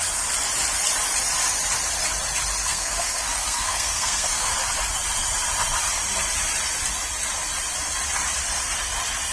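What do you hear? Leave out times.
Toy model trains running on a plastic track.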